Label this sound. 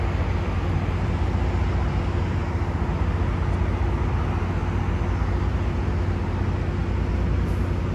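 locomotive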